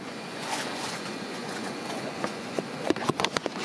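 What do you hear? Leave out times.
Camera rubbing and knocking against a backpack's fabric and straps while the holder walks down an airliner aisle, over a steady background hum.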